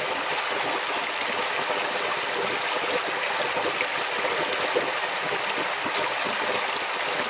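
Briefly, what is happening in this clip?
Shallow, rocky creek flowing over a riffle: a steady, even rush of running water.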